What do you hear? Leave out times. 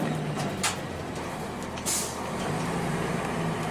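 A 2002 Blue Bird CS transit bus's Cummins ISC diesel and Allison automatic transmission under way, the engine note swelling and easing off several times.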